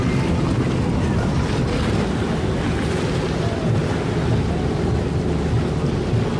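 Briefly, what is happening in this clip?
Steady rumble of wind buffeting the microphone over open water, with the wash of water around the boats.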